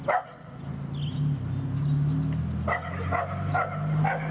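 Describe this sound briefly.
A dog barking in bouts.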